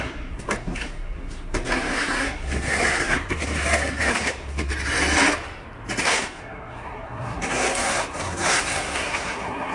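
Long-handled snow scraper scraping ice and packed snow off a pavement in repeated strokes, loudest about five and a half seconds in.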